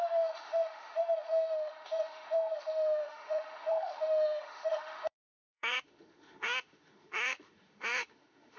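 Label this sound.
ducklings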